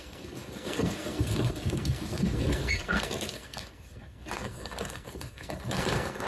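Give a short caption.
Plastic LEGO pieces being handled and pressed together.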